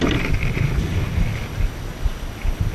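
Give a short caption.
Wind noise on the microphone and water washing along the hull of an Enterprise sailing dinghy under way.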